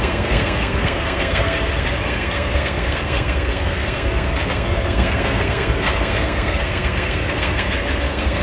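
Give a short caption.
Freight train's boxcars rolling past in a steady rumble, with scattered clicks of the wheels over the rail joints and a faint steady whine held above it.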